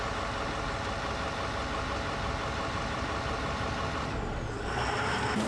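Steady drone of a large engine running, like a heavy diesel vehicle idling. It starts suddenly just after the beginning, and about half a second before the end it gives way to a louder, different low hum.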